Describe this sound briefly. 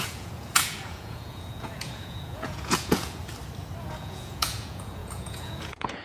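A hiker's footsteps on a rocky trail.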